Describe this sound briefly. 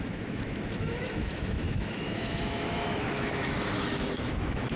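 Light metallic clicks and rattles from the swamp cooler motor's mounting clamps and hardware being handled and fitted.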